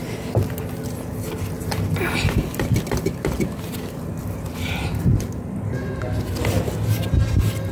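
Scattered soft knocks and taps as hands work a small black plastic nursery pot held upside down, loosening the root ball to slide the plant out. A quick run of taps comes in the middle, with a single thump a little later.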